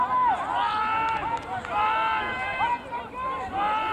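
Several voices shouting over rugby play, with loud, high-pitched, drawn-out calls repeated throughout.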